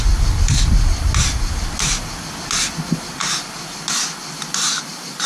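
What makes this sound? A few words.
radiator cap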